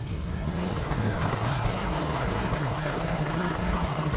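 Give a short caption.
MAN TGA 26.350 tipper truck's diesel engine running steadily with a low hum while its hydraulics raise the tipper body.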